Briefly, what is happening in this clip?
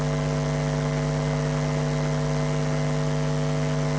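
Steady electrical mains hum with a buzzy edge and a faint hiss, unchanging, with no voices or room sound coming through.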